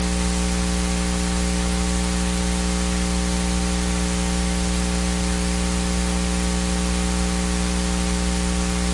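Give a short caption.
Steady electrical mains hum with a layer of hiss, unchanging throughout; no other sound comes through.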